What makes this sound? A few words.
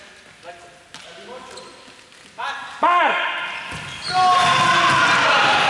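running students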